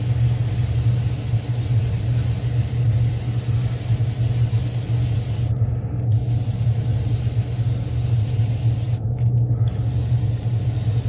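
Airbrush spraying paint in a steady hiss that cuts off briefly twice, about six and nine seconds in, over the steady low hum of a spray booth's filter fan.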